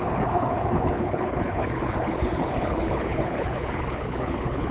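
Steady highway traffic noise from driving alongside a tractor-trailer bulk tanker: tyre and wind noise, with the truck's engine and wheels running close by.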